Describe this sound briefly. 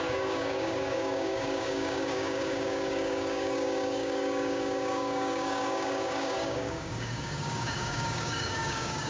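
Union Pacific GE ET44AH freight locomotive's air horn sounding for a road crossing: three long blasts with short breaks between them.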